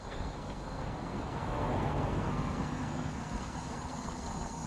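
A car passing on the road, its tyre and engine noise swelling to a peak about two seconds in and easing off.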